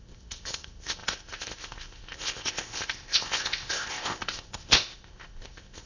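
Paper rustling and crinkling in quick irregular crackles as an envelope is opened and the letter inside pulled out and unfolded, with one sharp paper snap about five seconds in.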